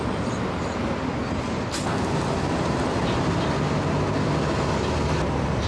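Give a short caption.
City street traffic: vehicle engines running and cars passing in a steady hum.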